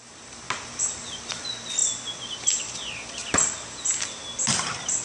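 A basketball making three sharp knocks as it is bounced and shot on an asphalt driveway: one under a second in, then two more at about three and a half and just under five seconds. Birds chirp in short falling whistles between them.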